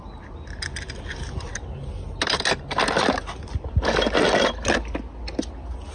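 Small hard objects being handled: several short scrapes and rustles, the loudest about halfway through, with a few light clicks.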